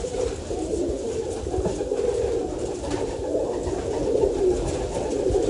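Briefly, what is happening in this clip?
Several Alföldi-Körösi tumbler pigeons cooing at once, their low calls overlapping into a continuous, unbroken chorus.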